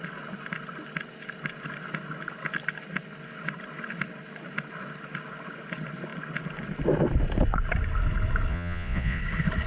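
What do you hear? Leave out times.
Underwater sound of a dredge diver prying at a bedrock crack with a steel bar: sharp clicks and scrapes of metal on rock, with rumbling bursts of exhaled air bubbles from the regulator, over the steady hum of the dredge engine carried through the water.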